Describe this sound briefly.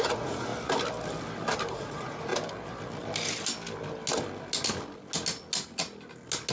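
Two Beyblade spinning tops whirring in a clear plastic stadium and clacking against each other and the stadium walls.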